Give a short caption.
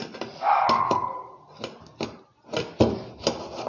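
Stainless steel lid of a 3-litre pressure cooker being fitted onto its pot: a string of sharp metal clinks and knocks, with short scraping stretches as the lid is worked and turned into place.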